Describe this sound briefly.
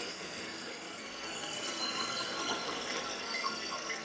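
A V/Line diesel-hauled passenger train's carriages rolling past at close range.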